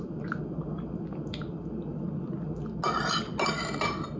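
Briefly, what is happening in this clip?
Metal spoon clinking and scraping against a ceramic plate while eating.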